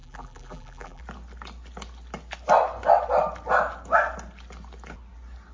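A dog barks five times in quick succession about halfway through, over the faint tapping and scraping of a wooden spoon stirring thick dough in a stainless steel bowl.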